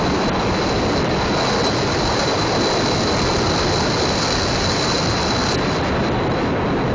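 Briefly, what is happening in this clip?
Steady, dense running noise inside the cabin of a 1972 Chevy school bus being raced around a short oval: engine and rushing wind noise with no break.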